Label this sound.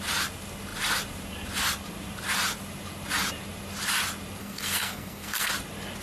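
pet brush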